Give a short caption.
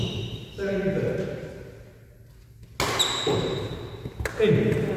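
Badminton rackets striking a shuttlecock in a doubles rally.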